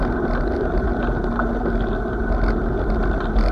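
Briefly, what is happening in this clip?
Continuous rolling and wind rumble of a ride over snowy, icy pavement.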